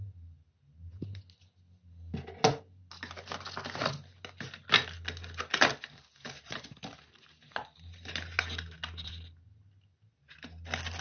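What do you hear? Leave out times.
Clear plastic packaging bags crinkling and rustling as they are handled, in irregular bursts with short pauses and sharp crackles, over a steady low hum.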